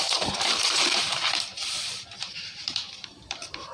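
Sheets of printed paper rustling as they are turned and shifted, with a scatter of small clicks and taps; loudest in the first two seconds, then softer clicks.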